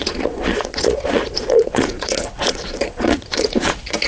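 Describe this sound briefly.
Close-miked crunching and chewing of a crumbly rice-oat chocolate-chip cookie, with repeated crisp crackles of bites breaking down in the mouth.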